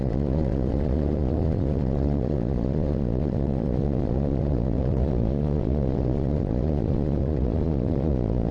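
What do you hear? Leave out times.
Steady, heavy wind buffeting on the motorcycle camera's microphone at road speed, with the motorcycle's engine and tyre noise faint underneath.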